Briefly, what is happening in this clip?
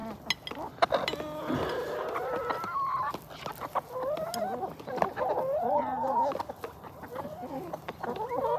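A flock of hens feeding, clucking and giving drawn-out, wavering calls, with many quick sharp taps of beaks pecking at the feed.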